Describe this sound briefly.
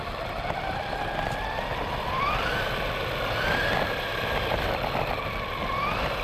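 RC car's motor whining, its pitch repeatedly rising and falling as the car speeds up and slows, over a steady rumble of the wheels rolling on pavement. Heard up close from a camera mounted on the car.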